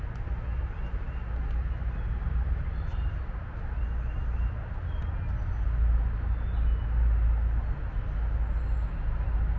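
Steady low rumble of distant road traffic, with a few short, high bird chirps scattered through it.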